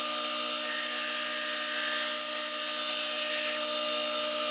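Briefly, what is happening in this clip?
Belt grinder running with a hand-held Damascus steel Bowie blade pressed to the belt, free-grinding the initial bevel: a steady motor hum with a grinding hiss.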